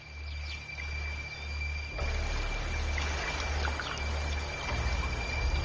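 Water sloshing and rippling around a swimming beaver, setting in about one and a half seconds in, over a deep throb that pulses about every half second.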